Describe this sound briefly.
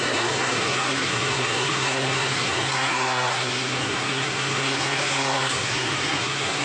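Tractor-driven rice-straw chopper running at speed, its cutter rotor and the tractor engine making a steady drone. Several times the pitch briefly sags and recovers as straw is fed in and chopped.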